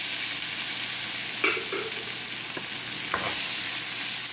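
Chopped onions, garlic, ginger and chili sizzling as they fry in hot oil in a stainless steel frying pan, stirred around, with a steady hiss. Two sharp knocks stand out, the louder about one and a half seconds in and another about three and a half seconds in.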